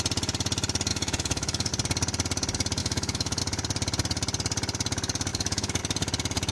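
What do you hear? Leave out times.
Boat engines running steadily under way, loud with a rapid pulsing beat.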